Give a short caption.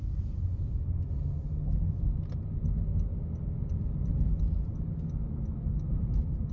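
A 2021 Honda HR-V's 1.8-litre four-cylinder and its tyres on the road while driving: a steady low rumble of engine and road noise.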